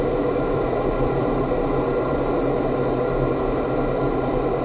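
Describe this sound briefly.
Indoor vertical wind tunnel in operation: the air stream rushes steadily up through the flight chamber, with several steady tones running through it. It is heard from the chamber's mesh floor, right in the airflow.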